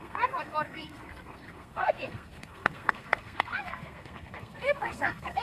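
Several dogs barking and yelping excitedly in short, high-pitched bursts, with a quick run of three sharp yips around the middle.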